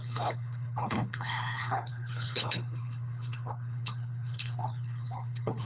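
Eating sounds of a meal of mussels and rice: a metal spoon clinks against the dishes, loudest as two quick clinks a little over two seconds in, with small mouth and handling noises between, over a steady low hum.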